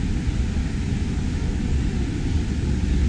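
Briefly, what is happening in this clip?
Steady low rumble of a boat ride's flume, its water and track machinery running as the boat moves forward through the station, with faint voices in the background.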